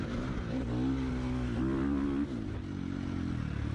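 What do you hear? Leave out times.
Dirt bike engine heard from the rider's chest-mounted camera, revving up and falling back again and again as the throttle is opened and closed around a motocross track.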